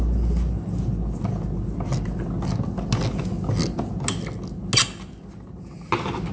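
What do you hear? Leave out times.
Scattered small clicks and rattles of a screwdriver turning the terminal screws and of hands handling the plastic body of a Wi-Fi light switch, over a steady low hum.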